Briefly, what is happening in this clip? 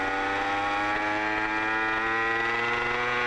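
Motorcycle engine at high revs on a racing lap, heard from an onboard camera. The revs climb.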